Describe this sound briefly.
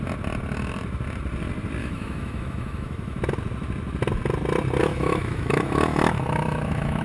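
Trail motorcycles idling.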